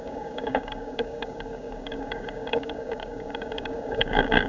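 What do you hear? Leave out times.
Ride noise picked up by a handlebar-mounted bicycle video recorder: a steady hum and rattle of the bike rolling on pavement.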